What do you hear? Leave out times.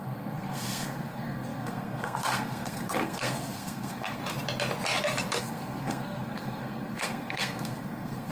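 Sharp plastic clicks and taps from handling a Carrier air-conditioner remote control while batteries are seated in its compartment and the battery cover is fitted back on. The clicks come scattered.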